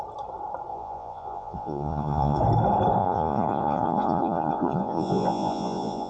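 Scuba diver exhaling through a regulator underwater: a burst of exhaust bubbles swells about one and a half seconds in and fades over a few seconds.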